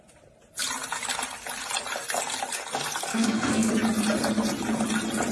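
Water running from a water cooler's cold-water tap, pressed open by a cat's paw. The flow starts about half a second in and grows louder, and a steady low tone joins it about halfway through.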